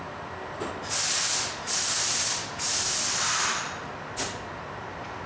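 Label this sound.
air brake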